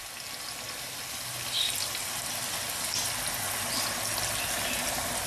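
Milk cap mushrooms frying in olive oil in a pan: a steady sizzle that swells about one and a half seconds in as a glass of wine is poured into the hot pan, with a few small crackles.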